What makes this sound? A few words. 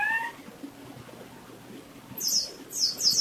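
cat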